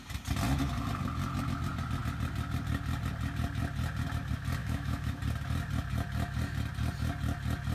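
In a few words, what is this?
car engine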